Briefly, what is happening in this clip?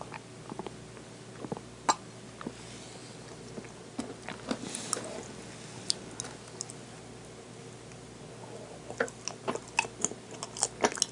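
Close-up chewing of soft, sticky mitarashi dango (glazed rice dumplings), heard as many small mouth clicks.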